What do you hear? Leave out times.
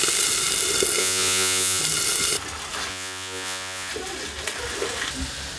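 Eggs frying in a lidded frying pan on a gas burner.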